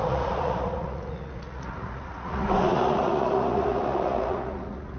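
Road traffic crossing the bridge overhead, heard from underneath: a steady low rumble with the humming drone of passing vehicles. A louder pass swells up about two and a half seconds in and fades out near the end.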